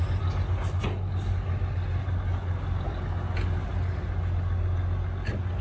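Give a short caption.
Heavy construction machinery's diesel engine running loudly and steadily.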